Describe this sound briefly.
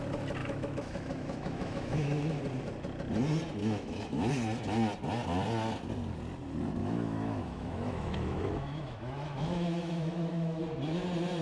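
Dirt bike engine revving hard.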